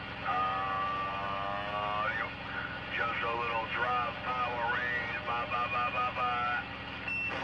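A voice coming in over a CB radio's speaker from another station, sliding up and down in pitch and holding long notes rather than talking, with a steady hum under it.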